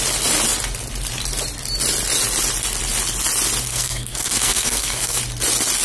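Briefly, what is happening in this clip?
Plastic packaging crinkling and rustling in irregular bursts as a courier mailer and the clear plastic wrap of a garment are handled and pulled open.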